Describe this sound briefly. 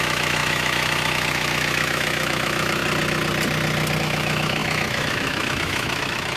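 New Holland TCE50 compact tractor's diesel engine idling steadily.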